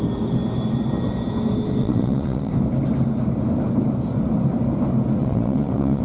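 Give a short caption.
Electric tram heard from inside while running.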